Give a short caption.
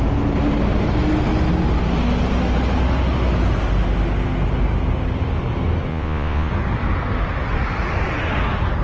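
Road traffic on a city bus corridor, with cars passing.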